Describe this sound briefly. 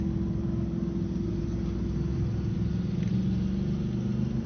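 Engines of classic cars driving slowly past one after another, among them DeLorean DMC-12s and a vintage open tourer.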